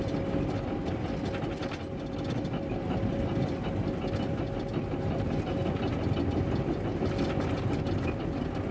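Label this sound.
bulldozer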